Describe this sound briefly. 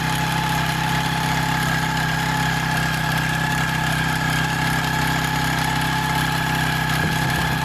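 Small engine of a motorized pesticide sprayer running at a steady, unchanging speed while the spray lance is in use: a constant hum with a steady whine over it.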